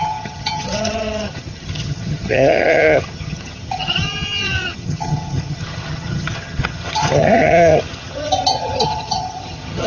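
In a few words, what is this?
goat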